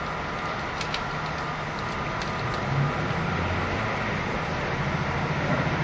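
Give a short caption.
Onboard running sound of a KiHa 75 diesel railcar: steady rolling and wheel noise, with a faint steady whine.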